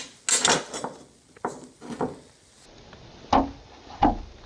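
Scattered short knocks and light clatters of hard objects being handled, with two louder knocks near the end.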